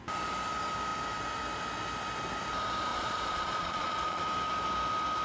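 A motor-driven blower running steadily, a whir with a constant high-pitched whine, which starts abruptly just after the beginning.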